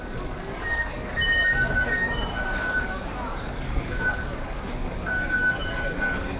Zhongxiao Fuxing Station, Taipei City - Walking into the MRT Station
29 October 2012, 16:29